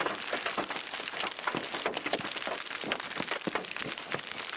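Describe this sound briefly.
Hail hitting a car and the road: a dense, continuous clatter of many small impacts.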